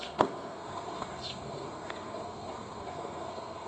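A single sharp knock about half a second in, then a quiet outdoor background with a few faint, short high chirps.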